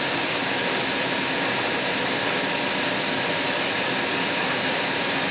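Steady running noise inside a Seattle Link light rail car (Kinkisharyo low-floor car) travelling at speed: an even hiss of rolling and ventilation, with a faint steady whine.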